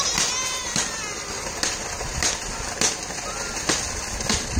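A series of sharp knocks or slaps, about one or two a second, over a steady low rumble.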